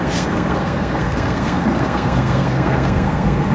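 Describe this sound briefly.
A pot of beef broth at a boil, bubbling and sloshing as a slurry is stirred in with a wooden spoon.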